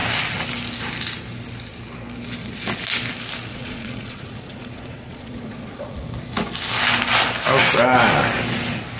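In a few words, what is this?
packaging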